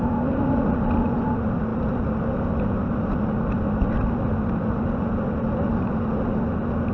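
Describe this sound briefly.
Mini excavator's diesel engine running steadily with a low hum, likely the JCB 55Z at work.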